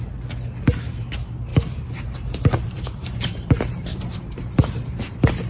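A basketball being dribbled on an outdoor hard court: seven sharp bounces, about one a second, slightly uneven.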